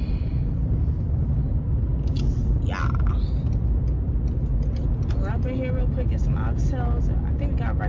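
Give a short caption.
Car being driven, heard inside the cabin: a loud, steady low road and engine rumble.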